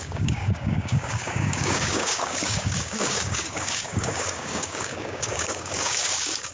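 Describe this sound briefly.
Small waves lapping and washing onto a sandy lake shore, an uneven wash of water with an irregular low rumble underneath.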